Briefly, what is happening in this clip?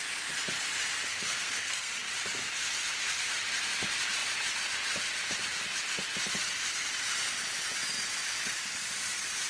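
Several battery-powered toy trains running at once on plastic track: a steady whirr of small electric motors and rolling wheels.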